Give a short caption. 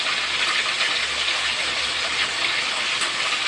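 Whole fish deep-frying in hot oil in a pan, the oil sizzling steadily with a few faint crackles.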